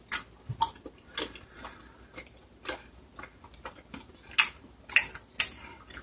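Close-up chewing of chewy rice cakes (tteokbokki): quiet, irregular mouth clicks and smacks, with a few sharper clicks in the second half as a pick pokes around in the paper cup.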